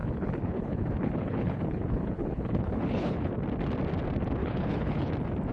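Wind blowing across an outdoor camera microphone: a steady rumbling noise.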